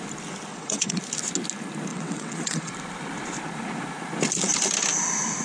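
A small yellow perch being reeled in and swung into the boat: water lapping at the hull with scattered light tackle clicks, then a quick burst of rattling clicks about four and a half seconds in as the fish comes out of the water.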